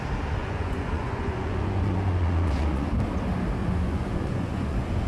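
BMW 540i's B58 turbocharged straight-six heard through a titanium valved exhaust with the valves open: a steady low exhaust note as the car drives up at low speed, growing a little louder about two seconds in.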